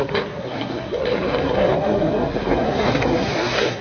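Steady wind and sea noise on the deck of a sportfishing boat, with a low hum underneath and faint voices; a hiss swells near the end.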